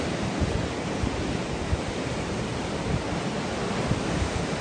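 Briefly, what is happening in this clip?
Ocean surf washing steadily, with wind buffeting the microphone.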